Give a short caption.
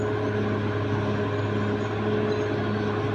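Caterpillar D6R XL bulldozer's diesel engine running steadily under load as it pushes soil, a continuous drone with a regular pulsing beat.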